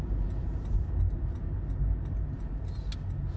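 Inside a moving car's cabin: a steady low rumble of engine and tyre noise while driving slowly along a residential street.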